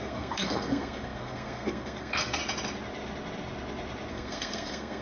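Metal spoon clinking against a stainless steel mixing bowl, a few light clinks spread several seconds apart, with faint handling noise between.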